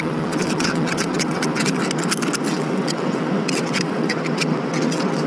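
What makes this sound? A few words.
crevicing tool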